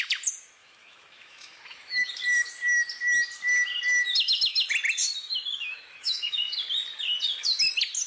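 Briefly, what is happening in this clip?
Common nightingale singing: varied phrases of fast repeated notes and trills at many pitches, separated by short pauses.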